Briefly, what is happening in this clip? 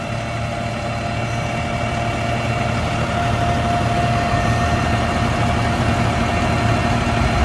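Freightliner M2106 dump truck's diesel engine running while its hydraulic hoist raises the dump bed.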